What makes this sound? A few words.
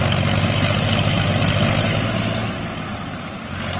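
tractor engine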